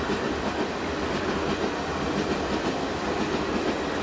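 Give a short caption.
A train running on rails.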